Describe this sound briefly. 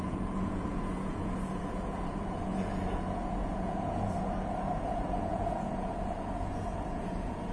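Metro train running through a tunnel, heard from inside the passenger car: a steady rumble of wheels on rails with a low hum.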